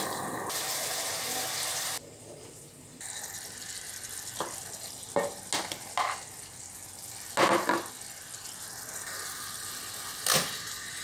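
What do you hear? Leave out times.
Onions and diced ham frying in oil in a nonstick pot.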